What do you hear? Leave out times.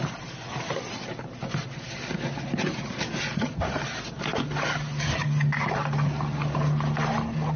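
Cardboard box being opened by hand and a small plastic thermal receipt printer slid out and turned over: scattered rustles, scrapes and light knocks of cardboard and plastic.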